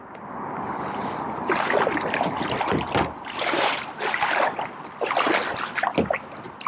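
Double-bladed kayak paddle dipping and pulling through lake water, with irregular splashes and dripping from the blades that start about two seconds in.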